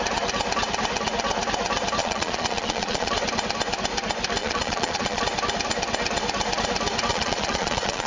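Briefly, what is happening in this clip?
1935 Jyden 20 HP two-cylinder two-stroke diesel stationary engine running steadily with a fast, even firing beat.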